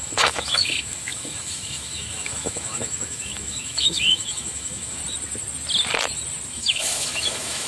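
Two sharp wooden knocks about six seconds apart as the bamboo poles of a lift-net frame are worked by hand, with small birds chirping and a steady high whine behind.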